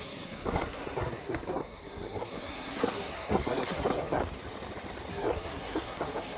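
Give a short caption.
Wind rushing and buffeting over the microphone of a moving electric motorcycle, mixed with tyre and road noise, with no engine note.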